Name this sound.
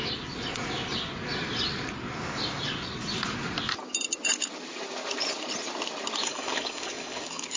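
hand file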